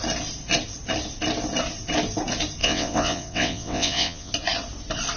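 Steel spatula scraping and stirring dry split moong dal around a metal kadai as the lentils dry-roast, the grains rustling and rattling against the pan. Repeated quick scrapes, two or three a second.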